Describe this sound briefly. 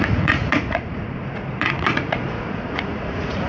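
Irregular sharp clicks and taps of a plastic motorcycle tail light housing and a small metal tool being handled, about ten in all.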